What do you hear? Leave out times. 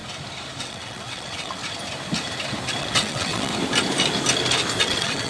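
A narrow-gauge steam locomotive running light past, with a rumble and wheel clatter over the rail joints.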